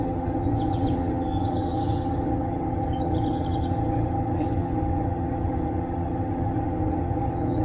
Sound effects > Other mechanisms, engines, machines
250607 05h10ish Electrical clauset Albi arret Strasbourg
Subject : Sound of the electricla clauset in Albi near the Strasburg stop. Date YMD : 2025 06 07 (Saturday). Early morning. Time = Location : Albi 81000 Taarn Occitanie France. Hardware : Tascam FR-AV2, Rode NT5 with WS8 windshield. Had a pouch with the recorder, cables up my sleeve and mic in hand. Weather : Grey sky. Little to no wind, comfy temperature. Processing : Trimmed in Audacity. Other edits like filter, denoise etc… In the sound’s metadata. Notes : An early morning sound exploration trip. I heard a traffic light button a few days earlier and wanted to record it in a calmer environment.
2025, 81000, Albi, buzz, buzzing, City, Early, Early-morning, electric, electrical, France, FR-AV2, hand-held, handheld, hum, Mono, morning, NT5, Occitanie, Outdoor, Rode, Saturday, Single-mic-mono, Tarn, Tascam, Urbain, Wind-cover, WS8